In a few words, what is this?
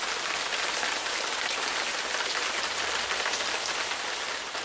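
rain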